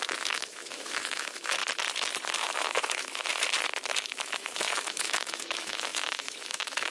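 Footsteps splashing through a shallow brook, with water running and spattering over the stream bed in uneven surges.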